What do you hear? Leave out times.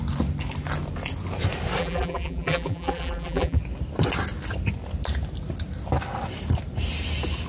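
Close-up eating of pepperoni pizza: biting and chewing, with many short wet mouth clicks and a few louder bites.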